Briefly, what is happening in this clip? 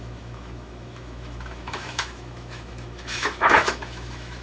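Pages of a paperback picture book being turned and handled.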